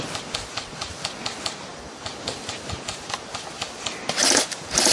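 Airsoft guns firing: scattered single shots clicking through the first four seconds, then two short rapid bursts about four and a half and five seconds in, the loudest sounds here.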